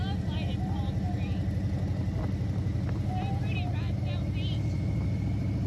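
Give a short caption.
Harley-Davidson V-twin motorcycle engine running steadily under way at low speed, heard from the rider's seat.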